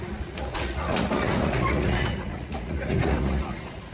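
Narrow-gauge train running over jointed track and points, heard from inside the carriage: a low rumble with irregular clanks and knocks from the wheels and couplings.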